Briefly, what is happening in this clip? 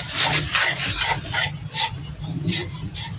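Steel pipe sections and fittings of a homemade oil stove clicking and clinking as they are screwed and fitted together.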